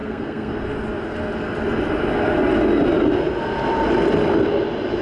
Sound effects > Vehicles
Tram00055700TramPassingBy
Audio of a tram passing nearby. Recording was taken during winter. Recorded at Tampere, Hervanta. The recording was done using the Rode VideoMic.
tram, vehicle, winter, field-recording, transportation, tramway, city